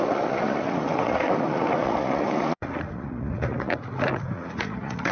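Skateboard wheels rolling on street asphalt, a steady rolling rumble. After an abrupt cut, a quieter stretch with several sharp skateboard clacks, the loudest near the end.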